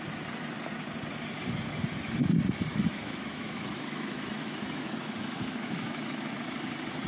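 A car engine idling with a steady low hum, broken by a brief burst of low rumbling noise about two seconds in.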